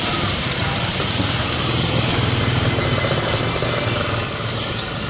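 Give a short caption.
A motorcycle engine running close by.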